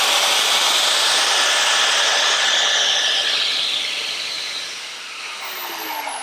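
Die grinder with a cutoff wheel grinding down a plastic dental mirror: a loud, steady, high-pitched grinding hiss that fades from about halfway through. Near the end the wheel spins down with a falling whine.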